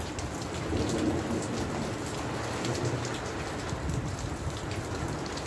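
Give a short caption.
Steady rain falling and pattering on surfaces, full of small drip ticks.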